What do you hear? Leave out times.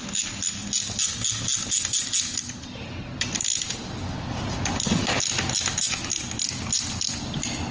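Ratchet wrench clicking in several runs of quick, even clicks while the bolts of a 1998 Kawasaki KX125's intake manifold and reed valve block are turned out.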